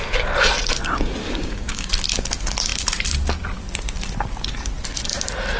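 Red shrimp shell crackling and snapping as it is peeled apart by hand, a run of small close crackles and clicks.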